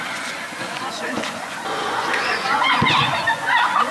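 Birds calling outdoors: a run of short, rising-and-falling calls that grows busier from about two seconds in, with a single sharp knock about three seconds in.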